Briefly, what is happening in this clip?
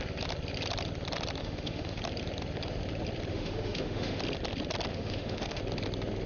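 Mini bike's small engine running as it rides, loud and close on a helmet-mounted microphone, with frequent short knocks and rattles throughout.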